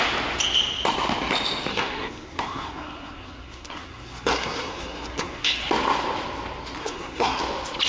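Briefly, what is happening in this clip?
Tennis rally on an indoor hard court.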